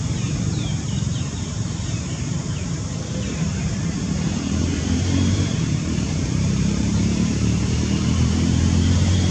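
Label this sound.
vehicle engine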